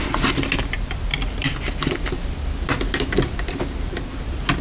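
Plastic clamp building bricks (a Wange set) clicking and tapping as they are handled and pressed together: a scatter of light clicks, two of them sharper about one and a half and three seconds in.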